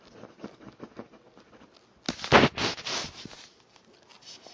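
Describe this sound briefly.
Soft rustling and small scratching of Shih Tzu puppies shifting on plush blankets and pillows.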